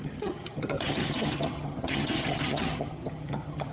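Typewriter keys striking in two quick runs of clicks, one about a second in and the other about two seconds in.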